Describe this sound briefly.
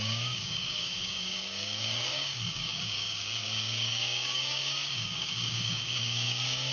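BMW S1000XR's inline-four engine through its exhaust, accelerating hard with the pitch climbing in repeated rising sweeps as it goes up through the gears.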